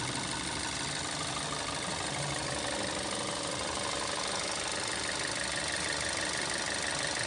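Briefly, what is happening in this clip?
Hyundai ix35's 2.0-litre GDi four-cylinder petrol engine idling steadily, heard close up with the bonnet open.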